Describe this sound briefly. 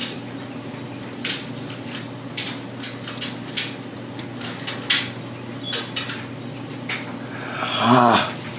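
Scattered soft clicks at a computer, a dozen or so at uneven intervals, over a steady low hum.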